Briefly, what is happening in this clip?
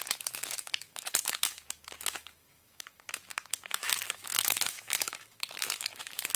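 Plastic wrappers of Japanese Sonomanma chewing-gum stick packs crinkling as they are handled, in about five spells of crackling with quiet gaps between.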